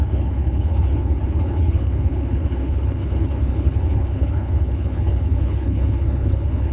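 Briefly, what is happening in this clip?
Boat engine running steadily, a deep continuous hum.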